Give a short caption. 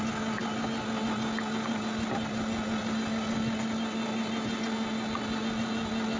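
Steady mechanical hum with one strong low tone and fainter overtones, unchanging throughout, with a few faint clicks on top.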